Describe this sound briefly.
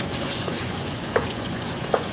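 Chicken pieces frying in plenty of hot oil in a karahi, being browned golden: a steady sizzle with a few sharp ticks scattered through it.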